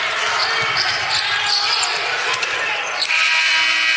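Basketball dribbled on a hardwood court. A little over three seconds in, the arena's end-of-period horn starts: a loud, steady buzz that ends the first half.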